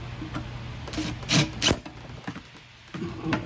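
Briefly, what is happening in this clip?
Cordless drill/driver run in short bursts, several in pairs, driving screws into a turbine's sheet-metal cabinet, with clicks of the metal case being handled in between.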